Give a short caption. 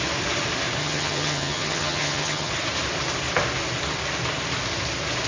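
Chicken and tofu sizzling as they stir-fry in a wok, a steady hiss, with a spatula knocking and scraping against the pan now and then.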